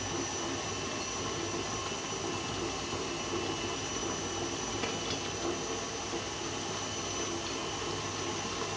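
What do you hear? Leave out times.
Electric stand mixer running steadily, its motor whining as the beater mixes cake batter in a stainless steel bowl.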